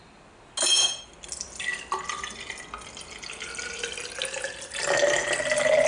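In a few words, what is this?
glass jar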